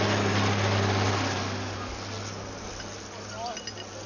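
Turbocharged farm tractor's diesel engine running hard as the tractor drives past close by: a loud, steady drone that fades away over the next two seconds or so.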